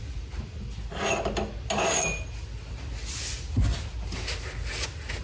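Three-jaw chuck of a mini lathe being loosened with its chuck key and the turned metal part slid out: two short bouts of metal-on-metal scraping, the second with a faint ring, then a single sharp knock about three and a half seconds in.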